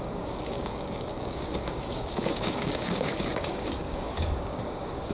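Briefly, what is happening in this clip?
Compost being tipped out of a black plastic plant pot into a wheelbarrow and crumbled apart by gloved hands: a scatter of sharp knocks and taps among soft rustling and crumbling of soil.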